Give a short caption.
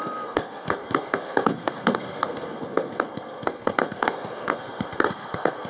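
Aerial fireworks display.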